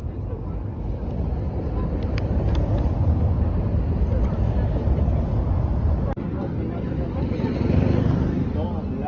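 Street traffic with a low rumble that builds and holds, under background chatter of voices; cut off abruptly just before the end.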